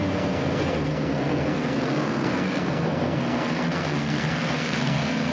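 A pack of flat track racing motorcycles running at speed on a dirt oval: a loud, steady drone of several engines together.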